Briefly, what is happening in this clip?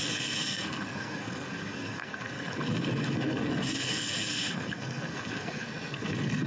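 Scuba diver breathing through a regulator underwater: a short hiss on each inhalation.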